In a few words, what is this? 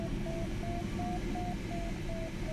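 glider variometer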